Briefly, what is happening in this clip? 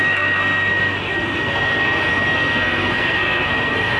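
Steady high-pitched whine and low hum from a running induction melting furnace and its power panel, over the general machinery noise of a foundry.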